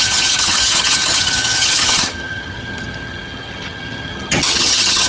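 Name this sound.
MIG welder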